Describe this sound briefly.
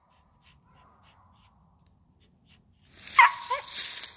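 Treeing dog barking treed at a squirrel up a tree.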